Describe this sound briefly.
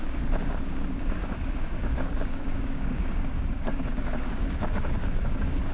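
Mountain bike tyres rolling fast over a dry dirt trail, with wind rushing on the action camera's microphone.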